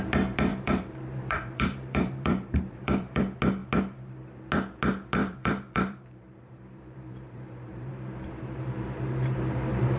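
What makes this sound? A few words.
side cutters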